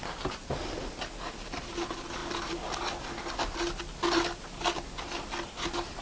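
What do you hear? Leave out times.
Tape being peeled off a cardboard rocket body tube: a run of small crackles and rips.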